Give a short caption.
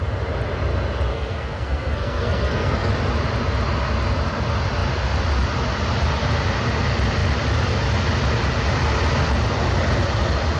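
Boeing C-17 Globemaster III's four Pratt & Whitney F117 turbofan engines roaring loudly as the jet rolls out on the runway after landing.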